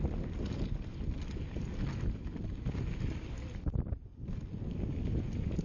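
Wind buffeting a bike-mounted camera's microphone while a downhill mountain bike rolls fast over dirt and gravel, with tyre rumble and rattling knocks from the bike. The noise dips briefly a little past halfway, then comes back.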